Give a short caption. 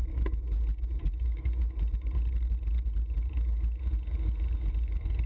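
Wind buffeting and road rumble on a handlebar-mounted camera's microphone while riding a road bicycle over paved streets, with scattered knocks from bumps.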